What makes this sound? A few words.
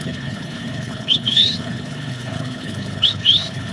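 whistle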